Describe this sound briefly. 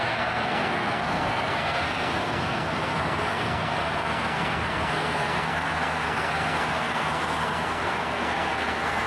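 ATR 72 turboprop running its two propeller engines on the runway for departure: a steady, loud drone with a low propeller hum.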